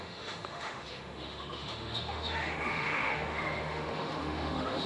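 Ducklings peeping: many short, high, falling peeps repeated over and over. Under them a low steady hum gets louder about two seconds in.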